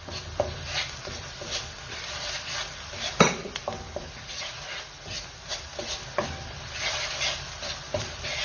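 Chopped onions, green chillies and ground spices sizzling in oil in a wok while a wooden spatula stirs and scrapes them around the pan, with one sharp knock about three seconds in.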